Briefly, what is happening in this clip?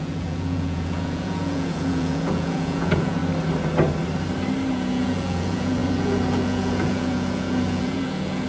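Caterpillar 330D2 hydraulic excavator's diesel engine running steadily under working load while it digs and swings, a low steady drone.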